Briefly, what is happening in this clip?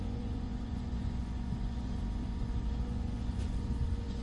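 Mazda6 sedan's engine idling steadily.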